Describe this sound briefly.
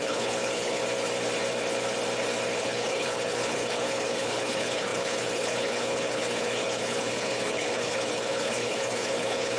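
Aquarium pump and water circulation running steadily: a constant hum with a hiss of moving water, unchanging throughout.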